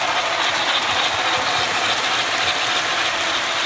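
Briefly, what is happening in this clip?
O gauge three-rail model trains running on the layout: a steady rumble of wheels on track with the motors running and a thin steady whine.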